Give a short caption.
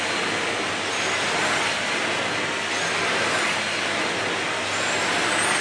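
Numatic Henry 160 cylinder vacuum cleaner running steadily while its floor tool is pushed back and forth over carpet.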